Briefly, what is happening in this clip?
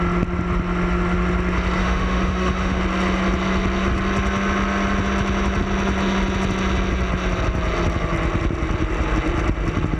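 Sport motorcycle engine running at a steady pace.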